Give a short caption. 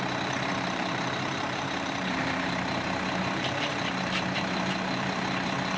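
Mack E7 12-litre inline-six diesel engine of a 2001 Mack RB688S truck running steadily at idle.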